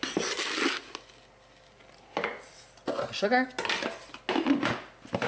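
Plastic measuring cup scooping sugar from a canister and tipping it into a mixing bowl, with clattering and scraping of the cup and a spatula against the bowl. There are two spells of clatter with a quiet pause between them.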